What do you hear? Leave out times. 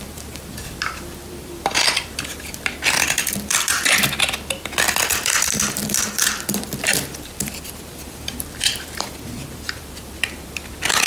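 Knife blade shaving thin flakes off a bar of dry, brittle soap.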